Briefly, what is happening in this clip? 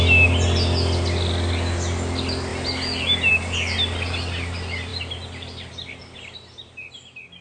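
Birds chirping in quick, repeated calls over a low steady hum.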